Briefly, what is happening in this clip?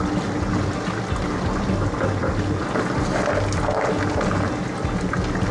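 Diced animal fat rendering in a stainless steel pot: the melting fat bubbles and crackles steadily, with scattered light pops and soft clicks as more raw pieces are dropped in by hand.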